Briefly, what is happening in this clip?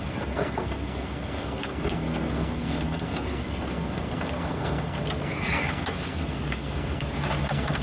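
Scattered clicks and light knocks of hand tools and parts being handled, over a steady low hum.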